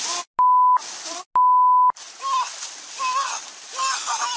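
Two short censor bleeps, steady single-pitch beeps each about half a second long, laid over the track with the rest of the sound cut out around them, about half a second and one and a half seconds in. Quiet voices talk between and after them.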